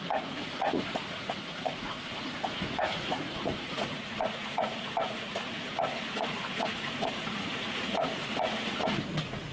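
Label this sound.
knife chopping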